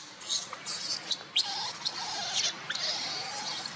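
Infant long-tailed macaque screaming while held by its mother: several short, piercing high-pitched squeals in the first second and a half, the first the loudest, then a lower, wavering cry.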